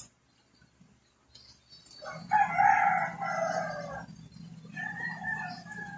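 A rooster crowing twice: a loud crow about one and a half seconds in, then a fainter, shorter one.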